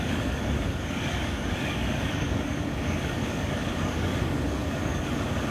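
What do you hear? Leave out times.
Steady rumble of a tour bus driving along the road, heard from inside the cabin, with a thin steady high whine over it.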